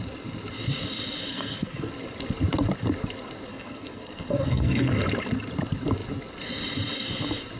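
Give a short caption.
Scuba diver breathing through a regulator underwater.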